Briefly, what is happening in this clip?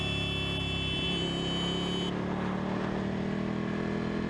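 Motorcycle engine accelerating hard through the gears.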